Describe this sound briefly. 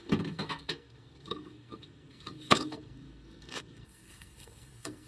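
Knocks, clunks and rattles of a washing machine's drive motor being worked loose and pulled out of the machine's base by hand.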